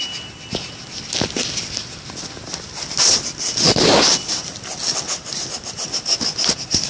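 Sheet of drawing paper rustling and rubbing as it is handled and shifted, with two louder rustles about three and three and a half seconds in.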